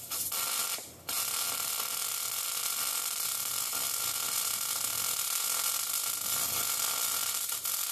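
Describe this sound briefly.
Wire-feed welder arc crackling steadily as a steel plate is welded onto the underside of a Ford 9-inch axle housing.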